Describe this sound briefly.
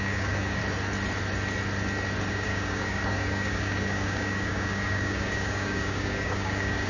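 Tilapia and tomato curry simmering in a non-stick frying pan on a gas burner, under a steady electrical hum and a constant high whine.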